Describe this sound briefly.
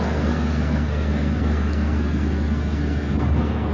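Steady low mechanical rumble from The Ghan passenger train beside the platform.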